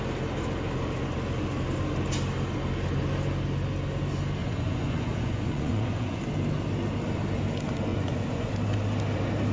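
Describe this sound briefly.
Tractor-trailer's diesel engine heard from inside the cab, idling and pulling at low speed in stop-and-go traffic: a steady low drone that shifts in pitch several times, with a few faint clicks.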